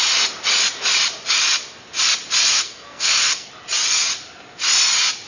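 Aerosol can of high-build automotive primer spraying in a series of short hisses, each under a second, with brief gaps between as the nozzle is pressed and released. This is a coat of primer being dusted over filler.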